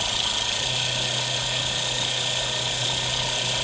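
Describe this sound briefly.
Peugeot 206 fuel injectors pulsing rapidly on an injector test bench during an RPM test, with their fine spray hissing into the measuring cylinders.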